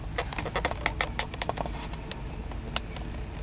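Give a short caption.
Low, steady rumble of CSX diesel freight locomotives.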